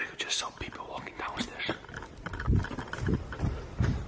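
Hushed, whispered talking, with several low thumps in the second half.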